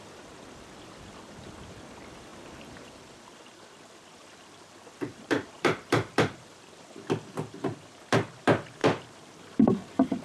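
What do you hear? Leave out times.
Hammer nailing wooden shingles onto a roof.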